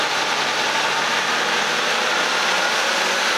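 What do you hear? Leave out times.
Rivett metal lathe running steadily near its top spindle speed, a continuous hum and whir from the motor and headstock with the bare chuck body spinning. The run is meant to fling leftover rinse water out of the freshly cleaned chuck.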